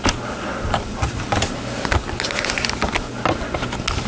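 Scattered light clicks and knocks at irregular intervals over a faint steady low hum, with the loudest knock at the very end.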